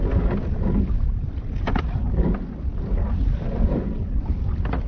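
Wind rumbling on the microphone with sea and hull noise of a small boat out on the water. A sharp knock sounds about two seconds in and another near the end.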